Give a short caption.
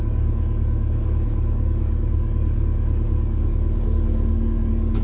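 Alexander Dennis Enviro400 MMC double-decker bus heard from a passenger seat while driving: a steady low engine and road rumble with faint steady whines.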